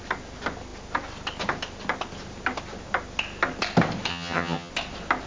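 A table tennis rally: the celluloid ball is struck by the bats and bounces on the table, giving a quick run of sharp clicks, about three or four a second.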